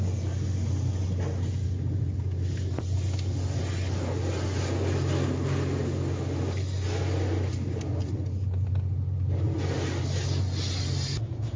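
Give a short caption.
A car's engine running, heard from inside the cabin.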